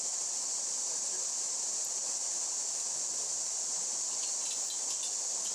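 Steady rushing of flowing water, heard as an even, high hiss. A few light clicks come about three-quarters of the way through.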